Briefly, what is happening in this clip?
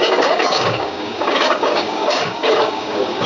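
Dishes being washed under a running kitchen tap: steady water noise with frequent clinks and clatters of utensils knocking together.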